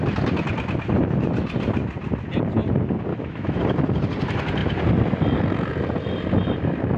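Loud wind buffeting on the phone microphone while riding along a road, a continuous low rumbling rush.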